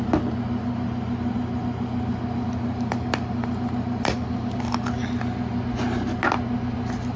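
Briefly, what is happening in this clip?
A handful of sharp, spread-out clicks and snaps from hands opening a toy surprise's plastic packaging, over a steady low hum.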